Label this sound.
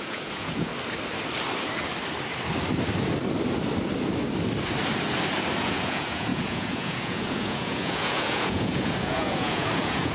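ocean surf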